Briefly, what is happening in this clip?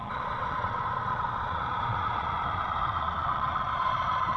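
Sound-fitted OO gauge model diesel locomotive running.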